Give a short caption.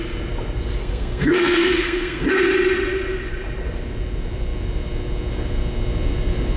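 Aikido test in a hall.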